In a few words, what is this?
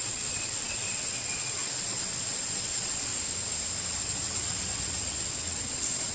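insects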